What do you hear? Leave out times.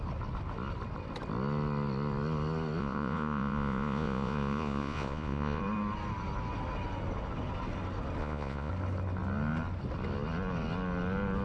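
Yamaha PW50's small 49 cc two-stroke engine revving up and down with the throttle as the bike races over a motocross track, its pitch climbing and falling again and again over a steady rushing noise.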